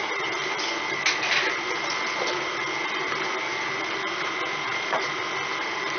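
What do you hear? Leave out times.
KitchenAid tilt-head stand mixer running with a steady whine, its flat beater creaming butter, sugar and eggs in the steel bowl.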